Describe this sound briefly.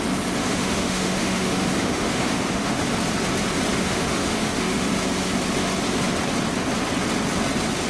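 Eicher tractor's diesel engine running steadily, powering a Sonalika wheat thresher, with the machine's continuous rushing noise over the engine's hum.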